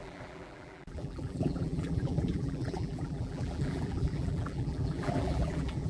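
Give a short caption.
Open-air river ambience.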